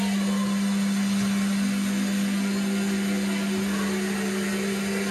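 Live harsh noise through a theatre sound system: a loud, steady low feedback tone from the microphones and speakers, held over a dense hiss, with fainter higher tones coming and going.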